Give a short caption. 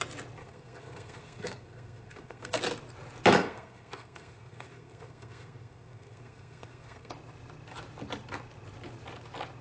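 Carpet being handled and worked at the foot of a stair: scattered light clicks, taps and scrapes.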